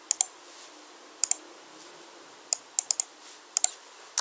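Computer mouse clicks and keyboard keys: a few separate clicks about a second apart, then a quick run of keystrokes near the end.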